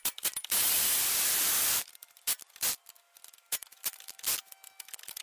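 Impact wrench hammering for just over a second on a 14 mm rear caliper bracket bolt to break it loose, after rapid clicking. Scattered clicks and knocks of tools on metal follow.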